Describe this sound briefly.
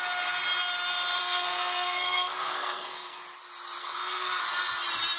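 A Dremel rotary tool runs at high speed, cutting plywood kit parts free of their sheet.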